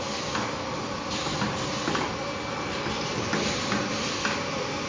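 Automatic perfume filling, crimping and collaring machine running: a steady mechanical hum and hiss with frequent, irregular clicks and clatter from its moving parts and the glass bottles on the conveyor.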